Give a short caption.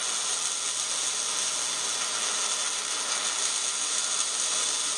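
MIG welding arc laying a fillet bead on a steel T-joint.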